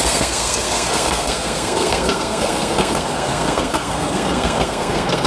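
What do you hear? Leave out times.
Narrow-gauge miniature park train running along its track: a steady rumble.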